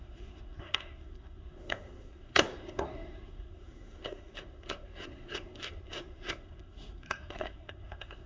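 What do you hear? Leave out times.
Irregular small clicks and taps of a plastic electrical plug, its brass terminals and a screwdriver being handled while a power cord is wired.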